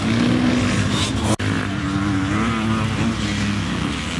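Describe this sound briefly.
Several enduro motorcycles racing on a sand track, their engines revving up and down and overlapping as riders accelerate, shift and brake through the climbs and corners.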